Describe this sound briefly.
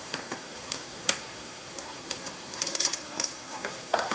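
Irregular metal clinks and clicks of a 13 mm socket on a short extension being fitted through a pulley onto bolts and turned.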